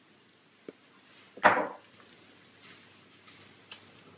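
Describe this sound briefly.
A few separate knocks and taps as a teaspoon and spice jars are handled over a ceramic mixing bowl.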